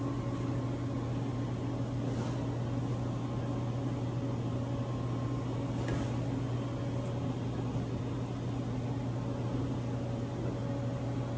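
Steady low electrical hum of running kitchen equipment, even throughout, with a few faint soft strokes as a silicone brush spreads sauce on a sandwich.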